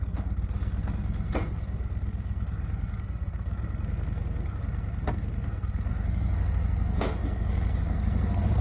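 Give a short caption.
Harley-Davidson touring motorcycle's V-twin engine running and being throttled up as the bike is ridden up a loading ramp into a pickup bed.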